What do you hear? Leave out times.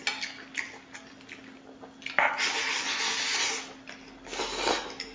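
Eating sounds.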